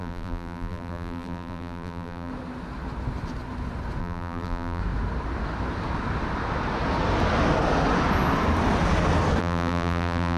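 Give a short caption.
Road traffic on a wide city street.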